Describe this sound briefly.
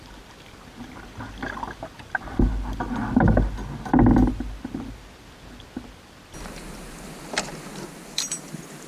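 Double-bladed paddle strokes dipping and splashing beside a solo canoe, irregular.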